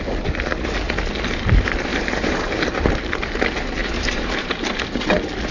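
Mountain bike descending a dirt singletrack: steady tyre and riding noise over a low rumble, with many sharp knocks and clicks from the bike on the rough trail, the strongest about one and a half, two and a half and five seconds in.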